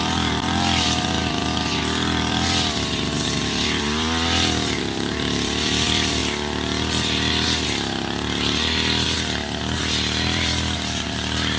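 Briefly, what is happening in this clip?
Backpack brush cutter with a circular blade running while cutting tall grass. The engine speed wavers up and down and dips briefly several times as the blade takes load.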